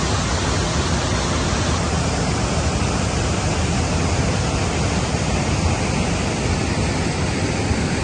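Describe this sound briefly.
Waterfall rushing: a steady wash of falling water with no breaks, its brightness shifting slightly a few times.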